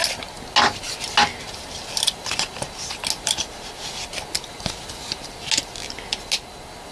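Irregular small clicks and taps as a vintage metal light meter is handled in its leather holster, with a few sharper clicks among faint rubbing.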